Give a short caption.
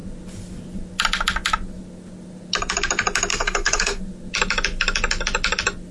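Typing on an IDOBAO ID80 mechanical keyboard with Glorious Panda tactile switches and ABS doubleshot keycaps: a fast, steady stream of key clacks.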